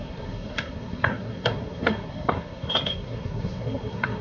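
A small metal pestle striking inside a little metal mortar: a series of light metallic taps, roughly two a second, some with a brief ring.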